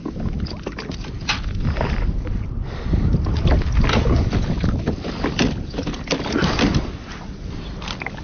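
Wind buffeting the microphone over a steady low rumble of sea water around a plastic kayak, with scattered small knocks and clicks from the hull and fishing gear.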